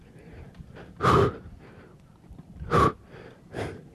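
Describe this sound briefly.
A man's sharp, forceful breaths out, one with each rep of decline push-ups with his feet raised on a chair.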